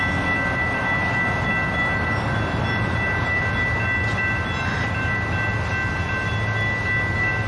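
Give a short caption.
A commuter train rumbling away with wind on the microphone.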